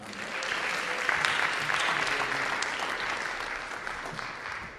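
Audience applauding a named award recipient, swelling quickly after the announcement and dying away near the end.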